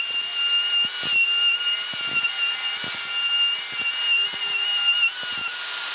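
Plunge router running at high speed, routing an 8 mm groove in a plywood panel as it is pushed along a guide rail: a steady high-pitched whine that dips briefly now and then.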